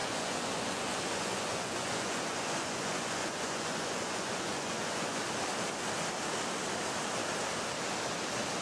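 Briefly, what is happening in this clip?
Mountain river cascading over boulders and rock slabs.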